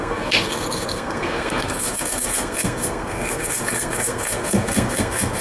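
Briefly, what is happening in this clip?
Scrubbing on a printed circuit board with a small brush.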